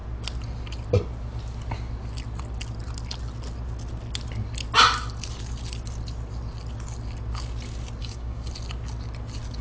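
Close-up eating sounds of McDonald's french fries being chewed: soft munching and many small wet mouth clicks, with fingers touching the paper tray liner, over a steady low hum. One short, sharper sound comes about four and a half seconds in.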